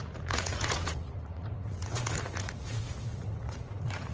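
Plastic zip-top bags and cling film crinkling and rustling in several short bursts while raw chops are moved into the bags with tongs, over a steady low hum.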